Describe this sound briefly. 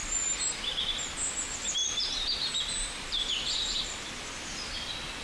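Small birds chirping and trilling, faint, with many short high calls and quick trills over a light hiss.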